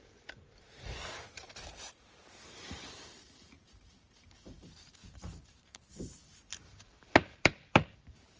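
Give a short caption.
A trading card sliding into a thin plastic penny sleeve and being handled, with soft swishing rustles.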